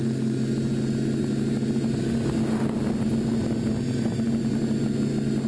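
TBS Discovery quadcopter's electric motors and propellers humming steadily in flight, heard from its onboard camera, with two even tones, one low and one a little higher.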